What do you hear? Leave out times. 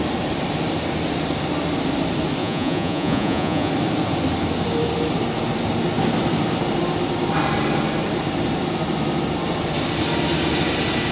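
Vertical automatic stone profiling machine running steadily as a stone slab is fed through its processing heads.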